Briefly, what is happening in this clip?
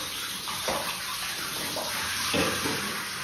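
Running water pouring steadily into a bathtub, with a few small splashes.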